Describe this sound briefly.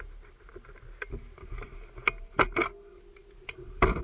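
Handling noise from a camera mounted on an airsoft sniper rifle as it is carried about.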